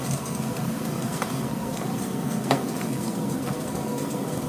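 Low steady hum with scattered faint ticks and one sharper click about two and a half seconds in.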